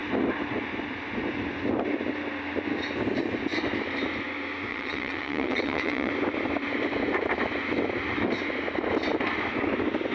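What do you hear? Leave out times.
JCB 215 crawler excavator's diesel engine running steadily under load with a constant hydraulic hum. Over it, irregular swells of noise as the bucket scrapes and clatters through rocky soil.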